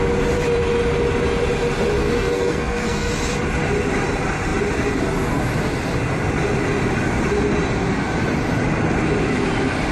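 Passenger coaches of a China Railway 25T through train rolling steadily past on the rails, a continuous rumble of wheels on track. The sound eases slightly in the first couple of seconds, then holds even.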